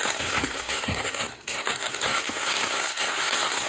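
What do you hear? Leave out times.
Plastic bubble mailer crinkling as it is handled and opened, with clear plastic packets of craft supplies rustling as they are pulled out. The crinkling is irregular and continuous.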